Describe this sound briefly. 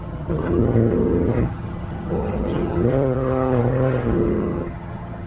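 Can-Am Maverick X3 side-by-side's turbocharged three-cylinder engine revving up and down over and over as it is driven through sand dunes, heard from inside the open cab.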